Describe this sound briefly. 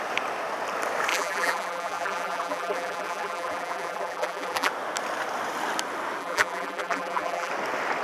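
Choppy sea surf washing in and splashing against concrete sea-wall steps: a steady rushing of water.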